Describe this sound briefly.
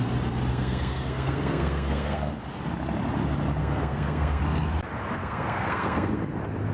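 Heavy diesel trucks' engine compression brakes (Jake brakes) barking in a loud, steady low drone as the trucks slow and pass by, their pitch sweeping as they go. Several separate pass-bys are cut together.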